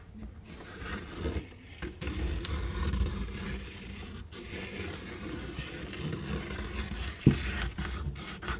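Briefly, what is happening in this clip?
Pencil tracing around a template onto a block of basswood, the lead scratching and rubbing along the wood.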